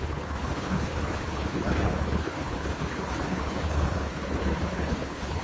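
Engine of a stunt vehicle riding round the vertical wooden wall of the Wall of Death drum: a loud, unbroken drone with a low rumble that pulses in level.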